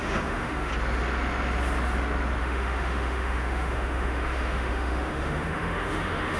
Tsentralnyy rayon, Woronesch, Oblast Woronesch, Russland - Ul. Shishkowa at night
recorded from the window of a panel flat. Construction going on
Voronezh, Voronezh Oblast, Russia, 6 June, ~02:00